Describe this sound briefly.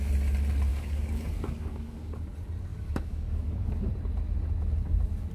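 Engine and tyre noise of a moving car heard from inside the cabin: a steady low rumble whose pitch rises and falls as the engine changes speed, with a few brief knocks from the rough, patched road surface.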